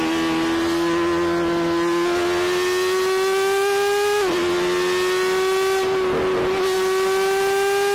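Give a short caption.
F1000 formula car's 1000 cc Suzuki motorcycle engine, heard close from the cockpit at racing speed. It is held high in the rev range, and its note breaks briefly at each quick gear change, several times, before climbing again.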